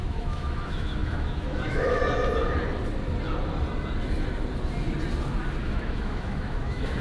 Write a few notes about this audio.
In the museum hall, Many students